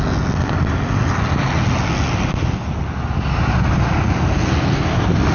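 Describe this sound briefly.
Road traffic running past: a steady hiss of tyres and engines.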